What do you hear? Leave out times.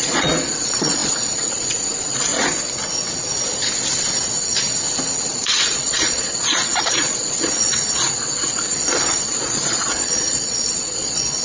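Crickets trilling steadily, with scattered clicks and soft knocks from spoons, bowls and food being handled.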